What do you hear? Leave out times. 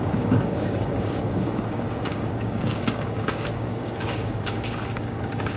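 Wood fire in a smoker's firebox crackling: a few irregular sharp pops.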